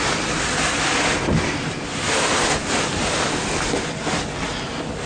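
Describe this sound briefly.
Rustling and rubbing of a one-piece leather motorcycle suit being pulled up over a Lycra bodysuit.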